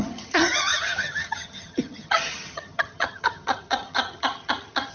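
A person laughing: a wavering, drawn-out laugh at the start, then rapid short bursts of laughter, about five a second, in the second half.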